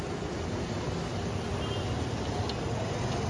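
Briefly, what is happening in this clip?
Street traffic noise.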